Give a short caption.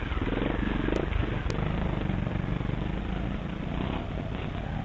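Trials motorcycle engines revving in repeated bursts and dropping back as riders pick their way up a rocky stream bed.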